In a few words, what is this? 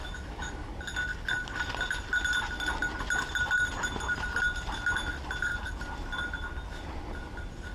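dog bell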